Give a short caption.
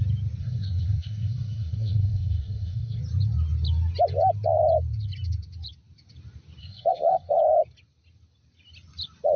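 Spotted doves cooing.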